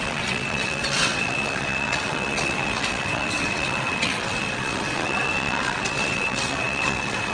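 Steady din of a busy indoor food court, with a constant high-pitched whine and occasional sharp clicks.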